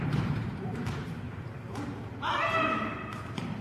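Indoor soccer ball being kicked and thudding on a gym floor: several dull thuds in the first two seconds, the loudest right at the start. A man shouts briefly about two and a half seconds in.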